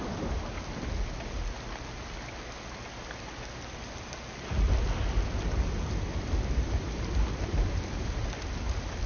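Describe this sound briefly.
Chopped garlic and onion sizzling in hot oil in a stainless steel pot, a steady crackling hiss, stirred now and then with a wooden spoon.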